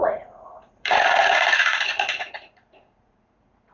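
Pegged prize wheel spinning, its rim pegs clicking rapidly against the pointer. The clicks slow and stop about two and a half seconds in as the wheel comes to rest.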